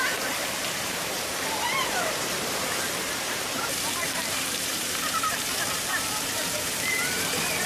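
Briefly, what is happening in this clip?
Steady rush of splashing water from water-park spray fountains and a slide splash-out, with children's voices and shouts over it.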